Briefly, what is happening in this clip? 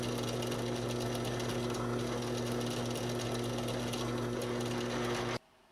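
Benchtop drill press running with a steady hum while a chamfer bit countersinks the screw holes in a metal knife pocket clip.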